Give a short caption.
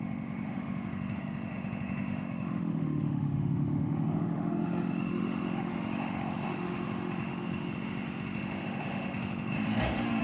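Stihl MS 290 two-stroke chainsaw running steadily as it cuts into a standing tree trunk.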